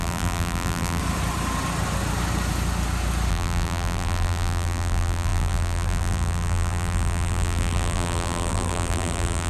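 Nissan Silvia S13's engine idling steadily, a smooth low hum.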